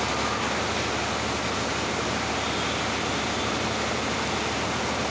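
Concrete block-making machine running: a steady, loud, even rush of machine noise with a low hum underneath, holding level without a break.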